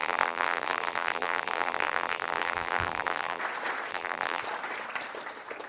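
Audience applause: many people clapping at once, dying away over the last second or so.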